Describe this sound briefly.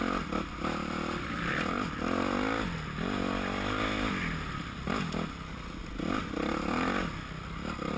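2006 Yamaha YZ250F four-stroke single-cylinder dirt bike engine under way on a trail.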